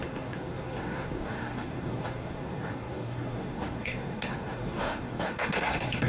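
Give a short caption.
Scissors snipping fishing line at a reel's spool.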